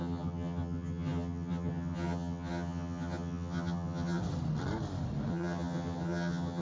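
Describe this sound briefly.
A grid of vintage IMSA race cars running together on pit road, a steady deep engine drone.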